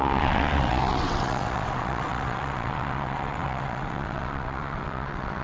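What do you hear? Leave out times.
Car driving on a wet road, heard from inside.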